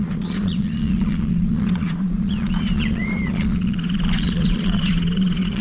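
Wild animal calls: scattered short arched chirps, with a fast, even trill about three and a half seconds in, over a steady low hum.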